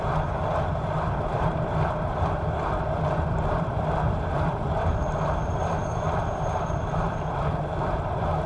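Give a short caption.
Steady wind rush and road noise on a bike-mounted action camera's microphone while riding a road bike at speed.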